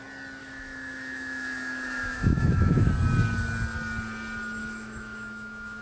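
Scratch-built Yak 54 RC model airplane's motor and propeller running in flight, a steady whine whose pitch slowly falls as it passes. About two and a half seconds in, a loud low rumble, like wind buffeting the microphone, briefly covers it.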